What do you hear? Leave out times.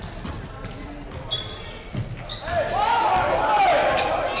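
Basketball game noise in a large echoing gym: a ball bouncing, shoes squeaking and players and spectators calling out.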